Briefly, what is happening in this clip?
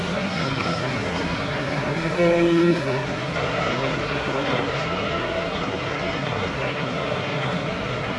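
Narrowboat engine running steadily while the boat cruises, an even hum that does not change.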